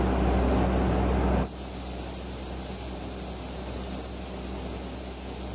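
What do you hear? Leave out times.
Air spray gun hissing steadily over the low, steady drone of a paint spray booth's extraction.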